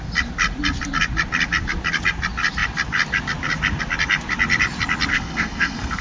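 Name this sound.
duck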